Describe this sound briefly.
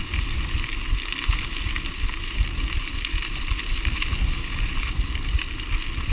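Steady wind rumbling on the microphone over the rolling noise and rattle of a mountain bike on a dirt road.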